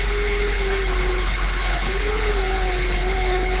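A man's voice holding one long, steady note, wavering slightly about halfway through, over a faint steady whine and hum.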